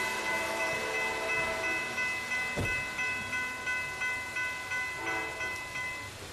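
Railroad grade-crossing bell ringing with rapid even strokes, about four a second, as the crossing gates come down, then falling silent about six seconds in. A train horn sounds under it at the start, and a single sharp thump comes a little before the three-second mark.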